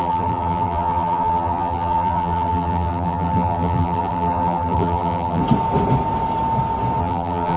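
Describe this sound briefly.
Kawasaki C151 metro train heard from inside a car while running between stations: a steady rumble of wheels on track.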